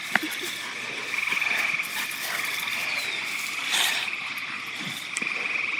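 A steady, high trilling animal chorus, swelling and easing in strength, with a couple of short knocks from the rough-and-tumble play on the grass.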